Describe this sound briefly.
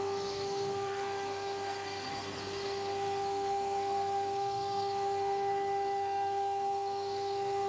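1325 CNC router with a vacuum table running: a steady noisy machine drone with a humming tone.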